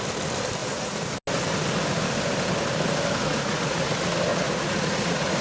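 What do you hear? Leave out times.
Dozens of Vespa and Lambretta scooters riding past in a pack, their engines running together as a dense, steady din.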